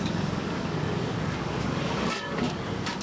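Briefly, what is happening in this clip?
Motor vehicle engine running close by, a steady low hum.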